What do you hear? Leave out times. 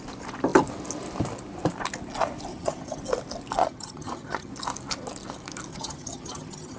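Close-miked mouth sounds of a person chewing food: many small, irregular clicks and smacks.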